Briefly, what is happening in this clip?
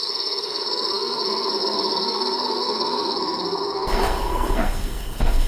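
Crickets chirring steadily over a low drone, fading up from silence.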